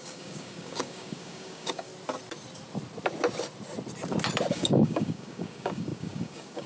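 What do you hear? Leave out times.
Scattered light knocks and clicks of a steel square, a marker pen and a wooden board being handled on a wooden workbench.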